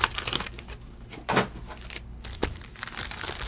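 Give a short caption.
Foil trading-card packs and their wrapping crinkling, rustling and tearing as they are handled, taken out of a cardboard hobby box and stacked, with irregular clicks from the handling. The noise comes and goes.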